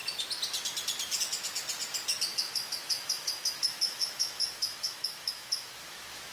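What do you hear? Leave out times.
Lovebird giving its long, rapid, high-pitched chattering trill ("ngekek") in bursts, over a steady hiss of rain.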